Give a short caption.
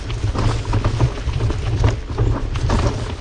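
Wind buffeting a camera microphone while cycling: a deep, uneven rumble that rises and falls in gusts.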